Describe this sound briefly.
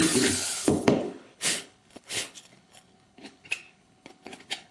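Handheld Dremel rotary tool drilling a pin hole into a resin model part, its motor running with a steady high whine.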